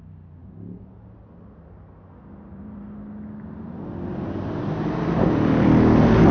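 Mercedes-AMG E63 twin-turbo V8 engines at speed, growing steadily louder as the cars approach, peaking as one passes close just before the end.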